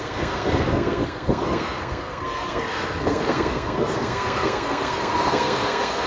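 Jet engines of an Airbus A319 airliner flying overhead: a steady rushing roar with a thin whine that slowly falls in pitch as the plane passes.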